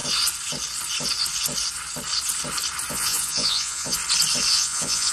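DeLonghi La Specialista's single-hole steam wand hissing into a jug of milk as it stretches it, the tip drawing air into the milk to build microfoam, with a regular pulse about four times a second.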